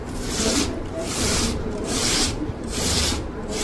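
Raw peeled potato being rubbed over a hand grater into water: a steady run of rasping strokes, about five in four seconds, each a short scraping hiss.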